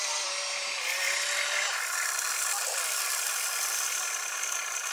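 Small electric motors and gearboxes of an RC excavator whirring as it lifts a loaded bucket and swings toward the dump truck, a thin whine that wavers in pitch, over a steady high hiss.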